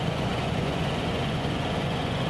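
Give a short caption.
Helicopter in flight heard from inside the cabin: a steady engine and rotor drone with a faint steady whine above it.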